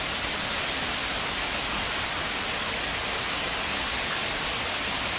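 Small waterfall pouring steadily over a rock ledge, an even hiss of falling water.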